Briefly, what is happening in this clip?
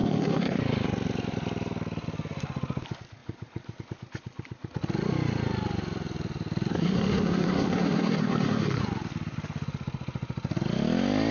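125cc motorcycle engine revving up and down again and again, with short stretches of low, pulsing running between the bursts of throttle, as the bike works along a muddy trail with poor traction.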